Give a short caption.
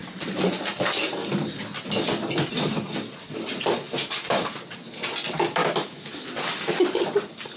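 Dogs moving about on a hardwood floor, their claws clicking and skittering, with the crackle of wrapping paper as they paw and pull at wrapped presents. The sound is a long run of short, irregular clicks and rustles with no steady rhythm.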